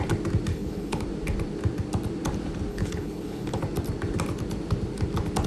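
Typing on a computer keyboard: irregular keystroke clicks, several a second, over a low steady hum.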